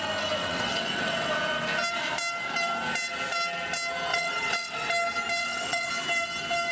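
Several horns, car horns among them, sounding together in long steady held notes. About one and a half seconds in they are joined by a quick rhythmic pulsing of about three beats a second.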